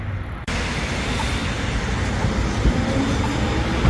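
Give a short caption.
Outdoor city street traffic with a heavy low rumble, like a vehicle passing close.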